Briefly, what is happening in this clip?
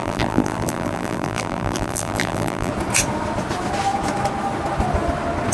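Hand scissors snipping through a paper pattern.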